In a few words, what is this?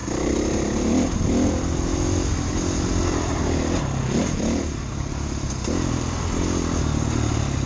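motorcycle engine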